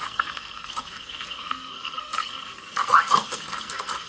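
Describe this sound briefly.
Steam wand of a Caffe Vergnano espresso machine with a brass boiler, hissing steadily into a pitcher of milk as it froths it.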